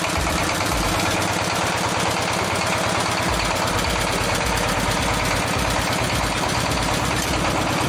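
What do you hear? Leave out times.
Single-cylinder diesel engine of a walk-behind power tiller running steadily, with an even, rapid chugging beat.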